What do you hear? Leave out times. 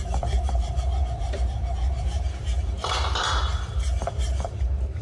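Wire whisk scraping and rasping against a nonstick frying pan as flour is beaten into hot melted margarine, milk and water, the mix clumping into choux dough. A steady low hum runs underneath.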